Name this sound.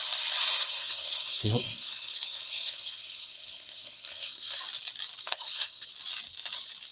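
frying pan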